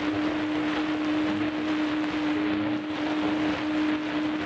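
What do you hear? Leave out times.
Shortwave reception on a Tecsun PL-310ET portable receiver: a loud, even static hiss with a steady low whistle held through it, typical of a heterodyne beat from a carrier on a nearby frequency.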